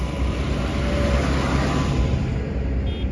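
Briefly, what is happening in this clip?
Large farm tractors driving past one after another on a wet road, each engine and its tyre noise swelling and fading, about four passes in all.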